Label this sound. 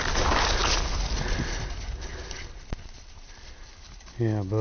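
dog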